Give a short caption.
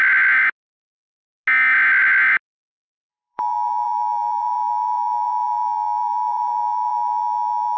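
Emergency Alert System tones.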